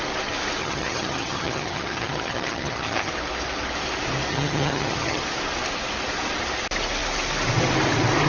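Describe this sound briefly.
Chicken pieces in broth bubbling in a frying pan on a gas burner.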